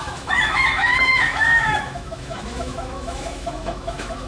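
A rooster crowing once, about half a second in, for about a second and a half, followed by faint quick clucking.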